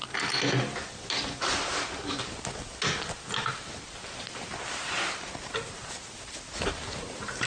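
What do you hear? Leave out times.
Metal clinks, knocks and clunks from handling a woodturning lathe's four-jaw chuck and tools while a wooden blank's tenon is set into the chuck jaws.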